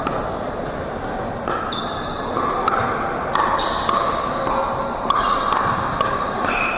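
Pickleball paddles striking the hard plastic ball in a rally, giving sharp pocks at irregular gaps of about half a second to a second. Short squeaks from sneakers on the hardwood court come in between the hits.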